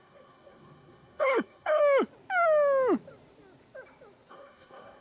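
Wolves in a pack whining: three loud falling whines near the middle, the last one longest, over faint short whimpers that come and go.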